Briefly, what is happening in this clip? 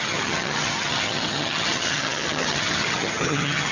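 Waves washing on a beach under steady wind.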